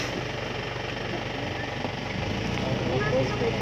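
Vehicle engine idling steadily, with people's voices talking over it, louder near the end.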